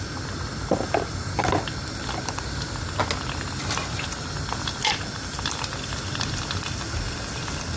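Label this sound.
frying oil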